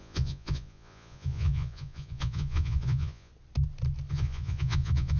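Typing on a computer keyboard: quick, irregular keystrokes in short runs, with a low hum coming and going underneath.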